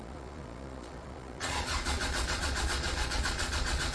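Toyota 4A-GE engine being cranked over by its starter motor, beginning about one and a half seconds in with a fast, even chugging rhythm; it is being turned over to check for spark and does not catch. A steady low hum runs underneath before the cranking begins.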